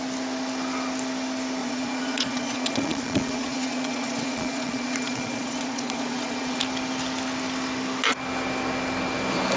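Steady mechanical hum holding a low tone, with a single sharp click about eight seconds in and a rise in broad noise near the end.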